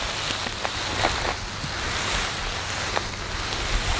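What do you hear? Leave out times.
Wind buffeting the camera microphone, a steady rushing noise, with a few short knocks scattered through it.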